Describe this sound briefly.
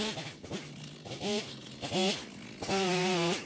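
Stihl two-stroke chainsaw revved in short throttle blips that fall back to idle.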